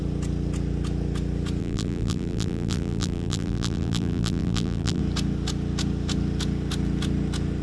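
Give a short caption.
Weathertec 10-67 impact sprinkler running.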